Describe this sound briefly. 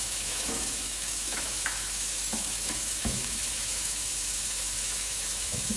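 Sliced onions frying in oil and a little butter in a large pan, sizzling steadily and quite fast: a bit too hot for softening rather than browning them. A few faint short knocks sound over the sizzle.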